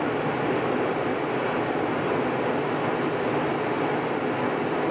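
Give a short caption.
Airliner cabin noise in flight: a steady, unbroken rush of engine and airflow noise heard from inside the cabin.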